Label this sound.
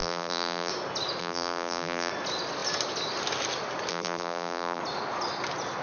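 songbird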